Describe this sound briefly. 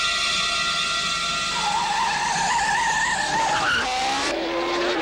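Open-wheel single-seater race car engines running at high revs, the note climbing and falling as the cars pass and shift gear.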